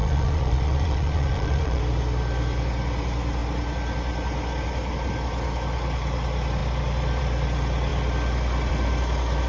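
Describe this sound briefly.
A Peterbilt 357 truck's diesel engine idles steadily.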